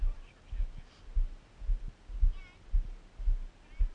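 Footsteps on a wooden boardwalk: a steady walking rhythm of low thuds, a little under two a second, picked up through the moving camera.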